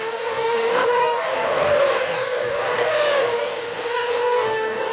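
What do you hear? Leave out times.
2010 Formula One cars' 2.4-litre V8 engines at high revs, car after car accelerating past. The pitch climbs in steps and drops back over and over, the upshifts and downshifts of cars pulling out of a slow corner and braking into it.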